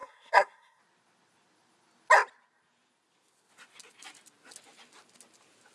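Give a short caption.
German shepherd barking.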